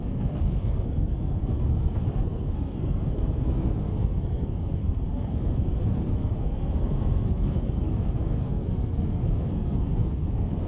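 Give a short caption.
Loud, steady rush of flight airflow buffeting the microphone of a camera mounted on a hang glider's wing, heaviest in the low end.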